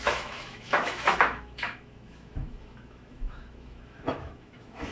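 Plastic-bagged model kit parts rustling and crinkling as they are handled, in several short bursts, with a soft thump about two and a half seconds in.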